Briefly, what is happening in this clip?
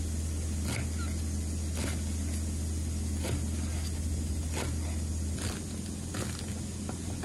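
Cleaver chopping spring onions and cilantro on a wooden chopping block.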